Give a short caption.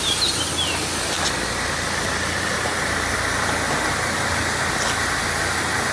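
Steady road and traffic noise at the closed crossing.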